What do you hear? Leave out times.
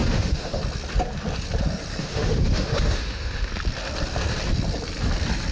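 Mountain bike ridden over a rough trail: a continuous rumbling rattle of tyres and frame over dirt and stones with scattered knocks, and wind buffeting the camera microphone.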